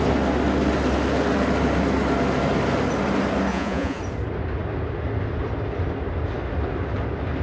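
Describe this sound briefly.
GP-9 diesel locomotives hauling a freight train past close by, their engines running with a steady rumble.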